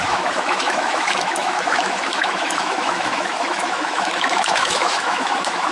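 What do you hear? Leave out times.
Shallow, rocky woodland brook trickling steadily over stones.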